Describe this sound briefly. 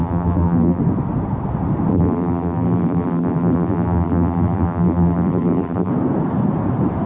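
Wind buffeting the camera's microphone.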